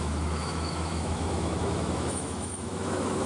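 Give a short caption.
Heavy container truck's diesel engine running steadily at low speed as it labours up a steep incline, with a steady low hum. Wet-road traffic hiss.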